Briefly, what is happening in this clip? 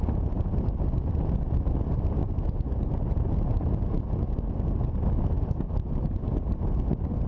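Steady wind rushing over the microphone of a motorcycle-mounted camera while riding, with the motorcycle's running and road noise underneath.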